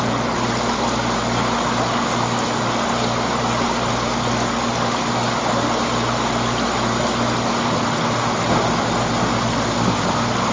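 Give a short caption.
Steady running water from an aquarium tank's circulation, with a low, even electrical hum from its pump.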